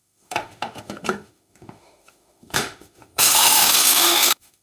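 Clicks and knocks as the plastic lid is fitted on a small electric blade grinder, then the grinder runs for about a second, its motor tone rising slightly, while it crushes activated charcoal tablets to powder. It cuts off suddenly.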